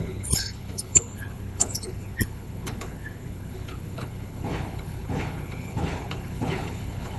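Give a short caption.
Steel spanners clinking and knocking against the nuts and bolts of a truck chassis clamp as they are turned and tightened.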